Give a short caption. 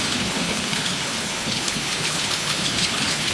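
N-scale model train, two Union Pacific diesel locomotives pulling double-stack container cars, running along the track: a faint, steady rushing noise of motors and wheels that grows a little louder as the train comes close.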